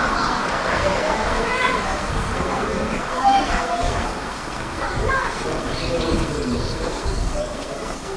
Platania, Crete, a walk
a walk down the narrow street to my hotel